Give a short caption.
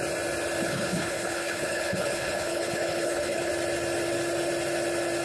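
Small handheld 300 W heat gun running steadily, its fan and motor giving a constant hum with a steady whine, blowing hot air onto an SD card.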